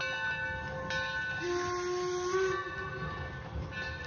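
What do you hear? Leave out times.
Torch Lake steam locomotive's whistle blowing two long blasts, a short one and a long one, the grade-crossing signal, over hissing steam and the regular beat of its exhaust as it pulls out with its train.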